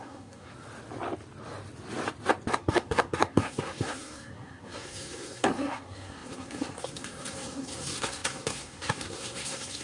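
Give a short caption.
A bristle hand brush scrubbing a soap-soaked plush toy in foamy water.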